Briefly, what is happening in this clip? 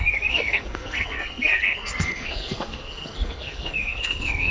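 A songbird of the thrush family sings loud warbled phrases one after another, with a brief higher twitter among them. Faint low rumble underneath.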